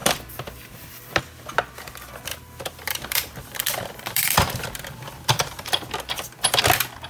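Clear plastic cutting plates clacking and knocking as they are stacked and run through a Sizzix Big Shot manual die-cutting machine: a string of sharp clicks in several quick clusters.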